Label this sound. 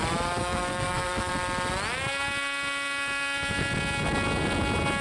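RC plane motor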